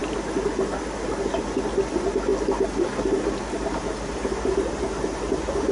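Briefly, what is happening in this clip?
Aquarium water bubbling steadily as air rises through an air-driven filter, a continuous fine crackle.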